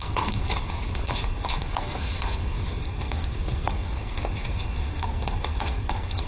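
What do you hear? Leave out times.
A wooden stir stick scraping and clicking in a small cup as a mixture is stirred.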